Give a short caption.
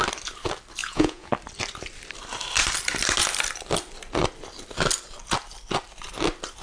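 White crushed ice being bitten and chewed, close-miked: a continuous run of rapid, dense crunches.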